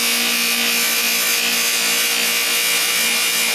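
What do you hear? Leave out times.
Electric bench buffer running, its spinning cloth buffing wheel rubbing against small metal parts, an axle among them, as they are polished to a shine. A steady motor hum sits under an even rubbing hiss that does not change.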